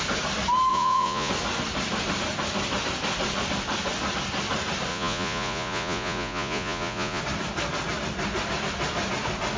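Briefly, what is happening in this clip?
Darjeeling Himalayan Railway steam locomotive whistling while the toy train runs.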